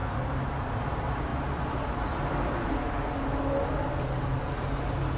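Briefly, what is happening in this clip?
Steady city road traffic noise: cars and buses passing on a busy street, a continuous low rumble.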